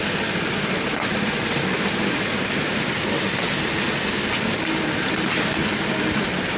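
Light clicks and taps of a pen and plastic ruler knocked against a notebook as a cat paws at them, over a steady hiss. One sharp click about half a second in, another near the middle, then a quick cluster of taps a little later.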